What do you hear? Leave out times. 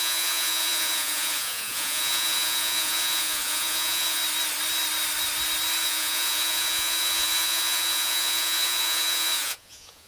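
Cordless drill running at a steady high speed, driving a screw-type honey pump that pulls honey from a flow frame.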